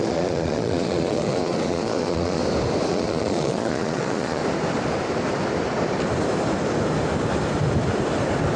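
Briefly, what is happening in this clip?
Loud, steady rush of floodwater pouring over and around concrete slabs in a river, a continuous churning roar of white water.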